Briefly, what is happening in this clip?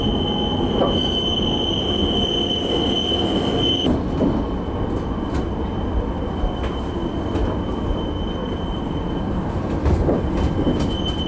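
Electric train running along the track with a steady hum and rumble.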